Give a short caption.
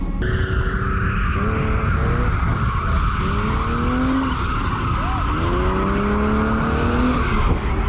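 BMW E36 drift car's engine revving up and down repeatedly as it drifts, heard from on board, with its tyres squealing almost without a break.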